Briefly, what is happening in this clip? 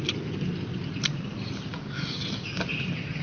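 Birds chirping and insects in the background, with irregular sharp clicks and smacks of someone eating grilled beef by hand and chewing.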